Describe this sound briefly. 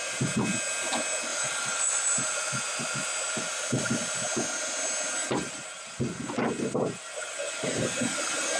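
A heat gun blowing steadily with a loud fan whine.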